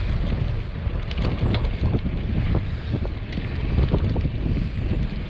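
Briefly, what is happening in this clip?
Wind buffeting the microphone of a road bike descending at speed: a loud, steady low rumble. Scattered short clicks and rattles ride on top of it.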